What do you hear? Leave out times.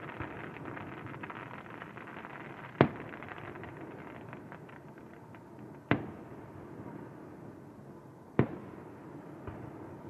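Aerial fireworks shells bursting.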